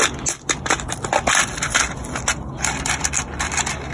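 Irregular light clicks and rattles of handling a clear plastic parts box of screws and plastic wall anchors, the sharpest click about one and a half seconds in.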